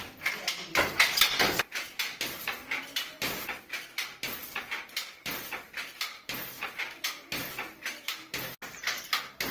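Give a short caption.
Wooden handloom weaving at a steady pace.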